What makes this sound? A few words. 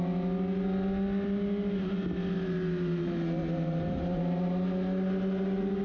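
motorcycle engine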